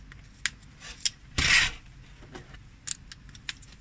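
LEGO Technic plastic parts being handled as pins are pressed into a beam: a few scattered sharp plastic clicks, with one louder, brief scrape of plastic on plastic about one and a half seconds in.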